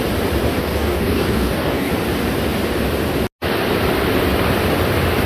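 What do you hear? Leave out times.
Waterfall splashing down into a canyon pool, a steady rush of water; its flow is low because a hydroelectric plant upstream is drawing off the water.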